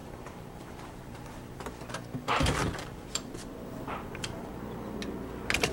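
Kitchen clatter: scattered knocks and clicks over a steady low hum, the loudest knock about two and a half seconds in and another near the end.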